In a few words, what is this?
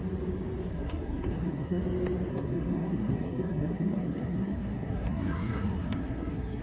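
traffic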